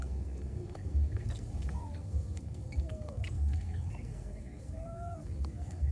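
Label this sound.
water splash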